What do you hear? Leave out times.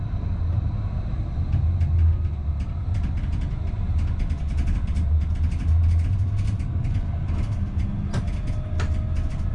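Electric Stadtbahn light-rail train running and gathering speed, heard from the driver's cab. A steady low rumble of wheels on rail, faint rising whines from the drive as it accelerates, and many sharp clicks from the running gear.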